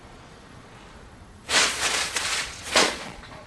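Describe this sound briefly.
A newspaper's paper rustling as it is handled.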